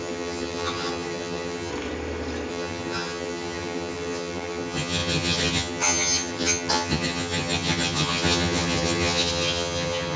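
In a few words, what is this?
kitchen utensil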